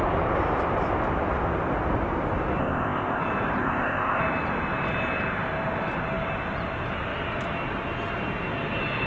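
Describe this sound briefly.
Jet airliner engines.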